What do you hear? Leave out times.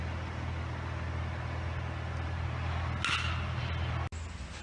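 A baseball bat hitting pitched balls: three sharp cracks.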